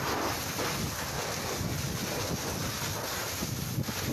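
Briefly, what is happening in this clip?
Steady rushing noise of a burning house being hosed down by firefighters, the water jet and the fire blending together, with wind on the microphone.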